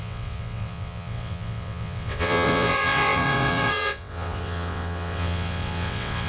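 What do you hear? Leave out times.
A farm tractor's diesel engine running steadily under load as it pulls a tillage implement across the field, growing louder as it approaches.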